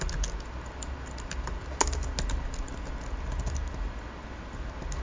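Computer keyboard typing: scattered short runs of key clicks, with one sharper keystroke about one and a half seconds in.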